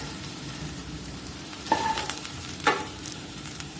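Wooden spatula scraping sautéed onion, tomato and cashew out of a hot nonstick kadai into a plate, over a faint steady sizzle. Two sharp knocks with a brief ring, about two and three seconds in, as the spatula is tapped against the dishes.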